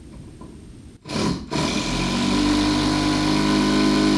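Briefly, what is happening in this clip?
Power drill driving a screw into a wooden barn beam.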